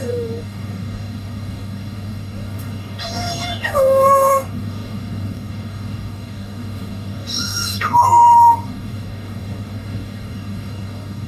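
African grey parrot calling: a faint short note at the start, then two loud calls about four and eight seconds in, each sliding onto a held, steady note. The second call ends on a higher note and is the louder of the two.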